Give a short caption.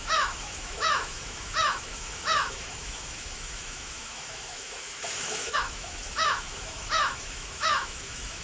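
Three sets of four harsh, crow-like caws, evenly spaced, over a steady hiss of running water.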